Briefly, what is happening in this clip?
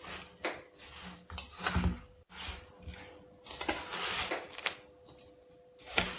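Spatula stirring and scraping through a dry, crumbly mix of roasted semolina, ground nuts and fox nuts in a large steel tray: irregular scraping strokes, with the odd click of the spatula against the metal.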